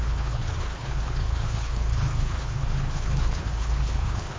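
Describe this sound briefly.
Steady rain ambience: an even hiss of falling rain with a low rumble underneath.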